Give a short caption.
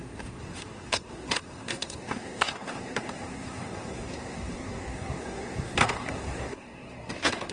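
Machete chopping bamboo.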